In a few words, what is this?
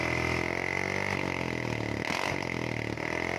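scooter exhaust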